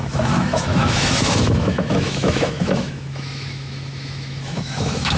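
Hands and a handheld camera rubbing, rustling and knocking against surfaces in a cramped boat bilge compartment, with a low steady hum coming in about halfway through.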